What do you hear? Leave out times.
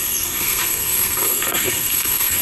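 Field insects, crickets or similar, making a steady high-pitched chirring.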